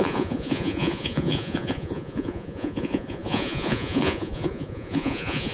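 Plastic parts of a Transformers Legacy Evolution Crashbar action figure being handled and posed: faint rubbing and scraping with small clicks of joints, and one sharp click about four seconds in.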